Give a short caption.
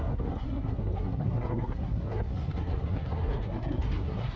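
Steady wind rushing and buffeting against the deck camera's microphone on a Moth dinghy foiling at about 40 km/h, mixed with the hiss of water and spray.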